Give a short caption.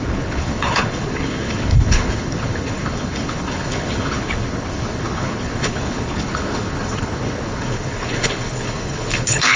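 Metal utensils clinking and scraping against pots and dishes: a few light knocks early.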